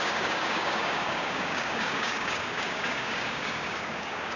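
Freight train of covered hopper cars rolling away on the rails, a steady wheel-and-rail rumble with a few faint clicks, slowly fading as it recedes.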